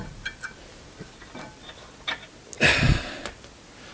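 A fine-toothed ratchet clicking in scattered ticks as the caliper bracket bolt is undone. About three seconds in comes a louder metallic clunk and scrape as the rear brake caliper bracket comes away.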